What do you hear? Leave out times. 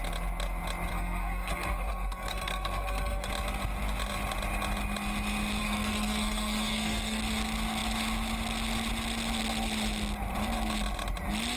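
In-car sound of a Caterham 7 race car at speed: its engine runs hard at high revs, holding a fairly steady note over constant wind and road rush.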